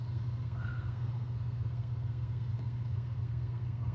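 A steady low hum from running machinery, even in level throughout.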